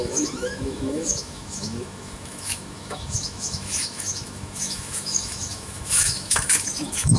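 Small birds chirping in short, high calls scattered throughout. Near the end comes a run of sharp clicks and rustling with one thump, as the phone camera is handled and moved.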